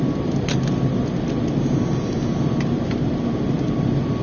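Steady cabin noise of an Airbus A350 in flight, heard from inside the passenger cabin, with a faint steady whine and a few light clicks.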